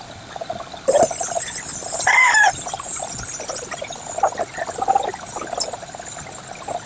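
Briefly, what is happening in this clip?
Air spray gun hissing in spurts as paint is sprayed onto a truck body, fed by an air compressor.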